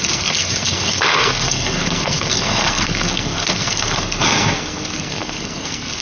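Several horses galloping on a dirt track, a rapid jumble of hoofbeats, with a louder rushing burst about a second in. The sound drops away just before the end.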